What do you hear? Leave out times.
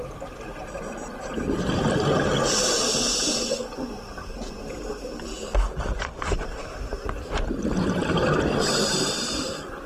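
Scuba diver breathing through a regulator underwater.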